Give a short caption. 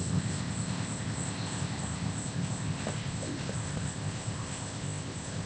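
Steady high-pitched drone of an insect chorus in tropical undergrowth, with a faint steady low rumble beneath it.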